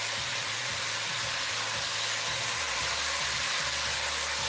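Lamb pieces and sliced onions sizzling in an enamelled cast-iron pot: a steady frying hiss.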